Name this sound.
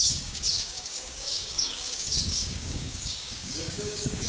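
birds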